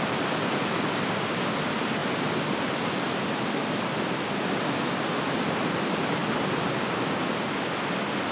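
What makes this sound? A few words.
gull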